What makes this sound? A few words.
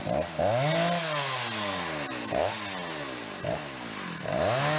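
chainsaw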